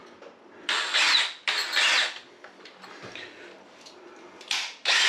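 Cordless drill/driver having a bit tightened into its keyless chuck. It makes two short noisy bursts a little over half a second in, a click, then a longer burst near the end.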